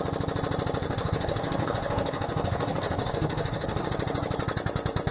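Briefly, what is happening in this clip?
Air-over-hydraulic pump on a shop press running fast and continuous.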